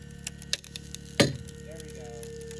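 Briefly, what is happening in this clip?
Sharp cracks and pops from the sandstone around a glued-in climbing bolt as it is loaded at 45 degrees, about five in all.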